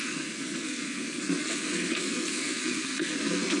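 Open safari vehicle driving slowly through the bush: a steady crackling hiss of the engine and tyres moving over the ground.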